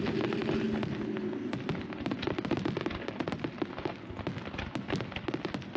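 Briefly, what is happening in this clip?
Fireworks display.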